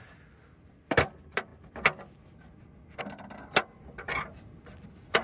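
Tesla Model 3 plastic aero wheel cap being pried at by hand: about six sharp plastic clicks and snaps, with short scraping between them, as its clips catch and rub against the alloy wheel without letting go.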